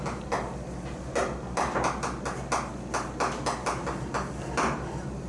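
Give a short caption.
Chalk writing on a blackboard.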